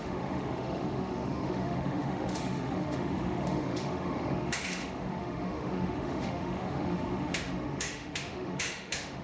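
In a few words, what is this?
hammer on anvil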